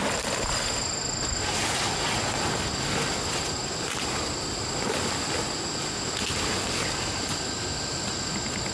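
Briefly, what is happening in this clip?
Insects trilling steadily at two high pitches.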